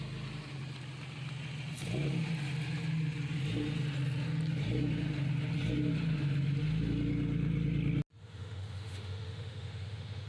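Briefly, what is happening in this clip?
Jeep Cherokee XJ engine revving unevenly as the SUV crawls over rocks.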